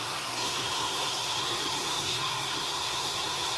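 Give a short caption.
Belt sander running with a steady motor hum.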